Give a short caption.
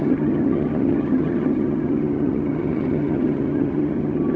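Class 31 diesel locomotive's English Electric V12 engine running steadily as the locomotive moves slowly on its own without a train, a constant deep hum that neither rises nor falls.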